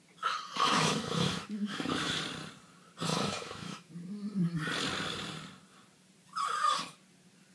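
Three loud, rasping, breathy vocal sounds: two long ones of about two and a half seconds each, then a short one near the end.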